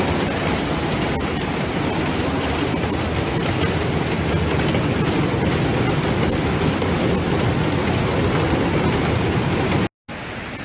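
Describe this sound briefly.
Heavy hail and rain pelting down on a street and parked cars, a dense steady clatter and hiss.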